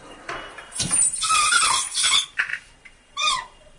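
Tall pull-out display panel being slid out of its rack. It makes a loud scraping rush for about a second and a half, with squealing from its runners, then one short squeak near the end.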